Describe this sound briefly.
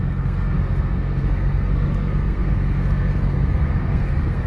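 2014 Nissan Micra automatic driving, its engine and tyres giving a steady low rumble.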